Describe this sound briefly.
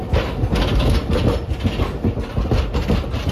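A Hiroden streetcar rumbling over the station trackwork, its wheels knocking and clattering across the rail joints and points in a quick, uneven run.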